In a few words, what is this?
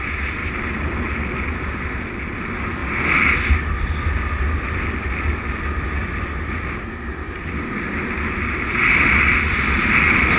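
wind noise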